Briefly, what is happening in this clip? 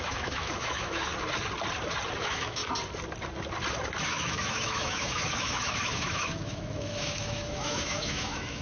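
Metal spoon stirring beef balls through a thick batter in a steel bowl, swishing in repeated bursts.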